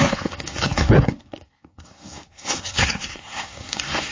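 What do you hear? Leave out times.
Cardboard shipping box being cut, torn open and handled, with irregular ripping and crumpling noises and a few sharp knocks.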